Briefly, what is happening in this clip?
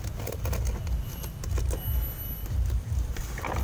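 Plastic toy dump truck pushed by hand along concrete, its wheels and body giving small scattered clicks and ticks.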